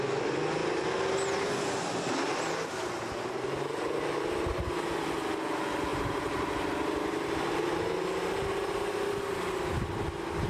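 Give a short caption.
Heavy diesel engine of a Faun SLT 50 8x8 tank transporter driving off-road, growing steadily louder as the truck approaches.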